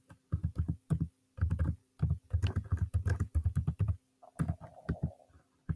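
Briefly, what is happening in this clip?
Typing on a computer keyboard: rapid keystrokes in bursts with short pauses between them.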